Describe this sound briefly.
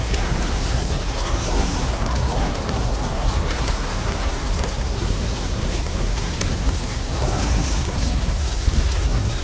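A large bonfire burning: a steady rush with a deep rumble, scattered sharp crackles and pops, and a few brief swells.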